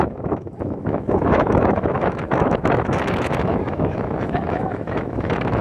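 Wind buffeting the phone's microphone: a loud, uneven rush of noise that surges and drops throughout.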